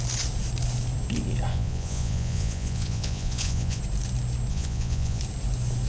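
Soft rustling and scattered light clicks as a harness and collar are handled and fastened on a small dog, over a steady low hum.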